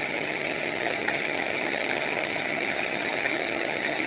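Passenger express train arriving, its coaches rolling past on the rails with a steady, even rolling noise of wheels on track.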